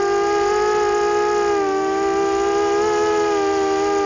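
Motors and propellers of a 250-size FPV racing quadcopter, recorded on the drone itself, giving a steady whine whose pitch wavers and dips slightly with throttle, about two seconds in. A thin, constant high-pitched tone runs under it.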